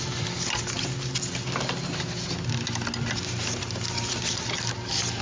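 Scattered light clicks and taps of hands handling small parts among the hoses and connectors under the hood, over a steady low hum.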